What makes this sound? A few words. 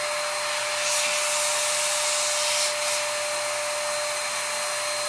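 paint sprayer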